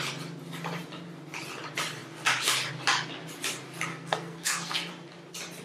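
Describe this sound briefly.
Paper being folded and creased by hand.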